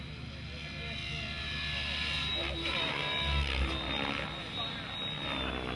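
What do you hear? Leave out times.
Mikado Logo electric RC helicopter flying, its rotor and motor making a steady high whine.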